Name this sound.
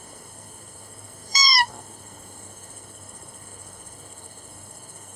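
deer call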